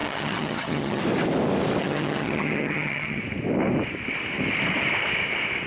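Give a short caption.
Seawater rushing and splashing along the hull of a sailboat under way, with wind buffeting the microphone.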